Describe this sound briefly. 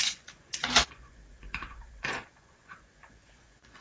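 Wooden pencils and a cardboard pencil box being handled on a wooden tabletop: a few short rustles and knocks.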